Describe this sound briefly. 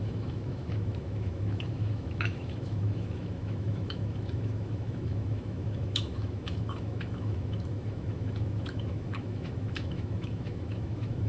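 Close-up chewing and mouth sounds from someone eating a spoonful of taco bowl made with Xxtra Flamin' Hot Cheetos, with scattered small clicks and crackles over a steady low hum.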